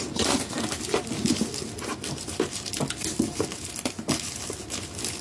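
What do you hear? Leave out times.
Plastic packaging crinkling and tearing, with many small sharp clicks and rustles, as a trading-card tin is unwrapped and its promo card and booster packs are taken out.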